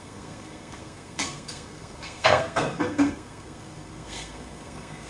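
A few soft knocks and clinks of cookware being handled at the stove: one about a second in, then three or four close together around the middle, with little else to hear.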